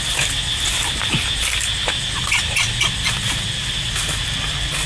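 Scattered light crackles and ticks of dry leaf litter as a mother macaque handles her baby lying on the leaves, over a faint steady high-pitched tone.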